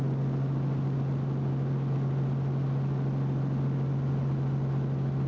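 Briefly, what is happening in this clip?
Robinson R44 helicopter in flight, its engine and rotors heard from inside the cabin: a loud, steady drone dominated by a strong low hum, unchanging throughout.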